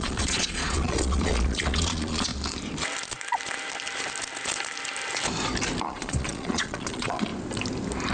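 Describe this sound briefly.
Eating sounds from two people chewing fried chicken: wet lip-smacking and many quick mouth clicks, picked up close to the microphone.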